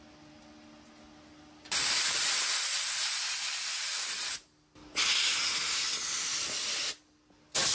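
Handheld siphon-feed sandblasting gun blasting rust off the steel brackets of a stainless grill trim piece. After a faint steady hum, its loud air-and-grit hiss comes in three bursts with short pauses between: the first about two seconds in, the last starting near the end.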